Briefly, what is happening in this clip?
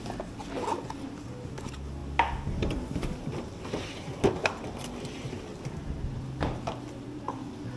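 Food preparation at a sushi counter: irregular knocks and clatters of kitchen utensils and dishes, over a steady low hum.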